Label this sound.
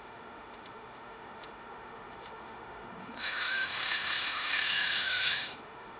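cordless screwdriver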